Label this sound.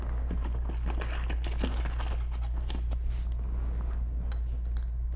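rummaging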